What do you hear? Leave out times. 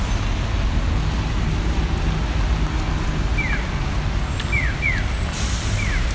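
Steady city street traffic noise: a low rumble with a hiss over it from passing vehicles.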